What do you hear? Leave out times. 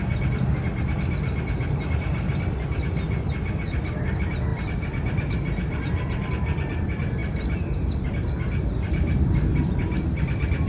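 Birds chirping and calling in rapid, repeated high chirps.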